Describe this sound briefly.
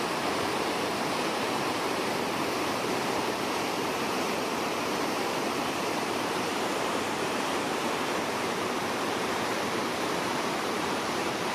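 Whitewater rapids and a ledge waterfall on the upper Nantahala River at a 425 cfs release flow, making a steady, loud rushing roar.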